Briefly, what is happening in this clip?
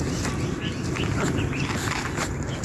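Pebbles shifting and a metal chain clinking on stones as a chained puppy moves about, with scattered sharp clicks.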